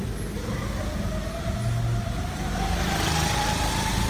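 Motor vehicle engine accelerating on the street, its pitch climbing steadily and growing louder towards the end.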